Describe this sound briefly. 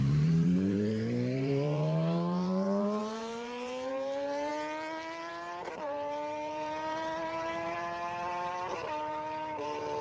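Motorcycle engines at full throttle.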